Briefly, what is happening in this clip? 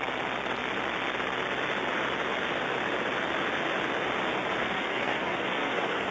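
Loud, steady in-flight cabin noise of a Cessna 152.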